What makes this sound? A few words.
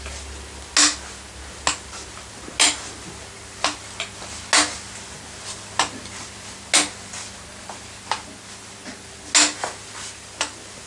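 footsteps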